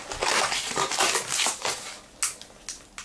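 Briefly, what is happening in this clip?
A sealed Panini Prizm Choice trading-card box being torn open.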